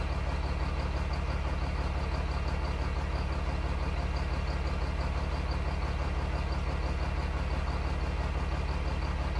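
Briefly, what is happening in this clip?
A heavy engine running steadily at one constant speed.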